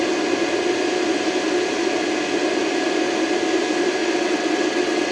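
Cooling fan of a KickAss 22 A smart battery charger running steadily while charging at full rate, a loud even hum. Right at the end it starts to wind down as quiet mode cuts the charge to 5 amps.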